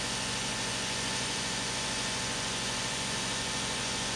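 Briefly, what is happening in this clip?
A steady mechanical hum with a low drone and an even hiss over it, unchanging throughout, of the kind an idling engine or running machine makes.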